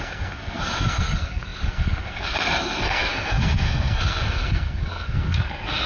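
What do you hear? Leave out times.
Splashing and sloshing of shallow sea water as a person dives in, wades and swims, with gusts of wind on the microphone.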